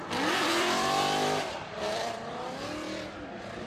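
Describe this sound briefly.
Drift cars' engines revving up and down in long swells as the cars slide, with loud bursts of tyre squeal.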